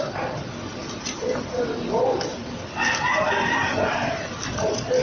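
A rooster crowing once, a long call starting about two and a half seconds in. Light metallic clicks from pliers working the umbrella's wire ribs come now and then.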